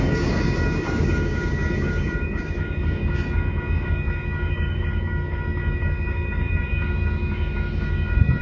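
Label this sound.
freight train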